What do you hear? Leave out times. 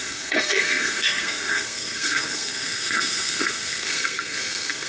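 A metal ladle stirring a thick onion-tomato masala being fried with spice powders in a large metal pot, with a steady sizzle.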